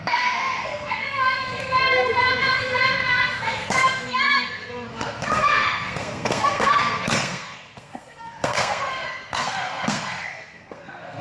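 A group of children's voices calling out together, then, from about three and a half seconds in, taekwondo kicks hitting hand-held kicking paddles: a string of sharp, separate slaps with short shouts between them.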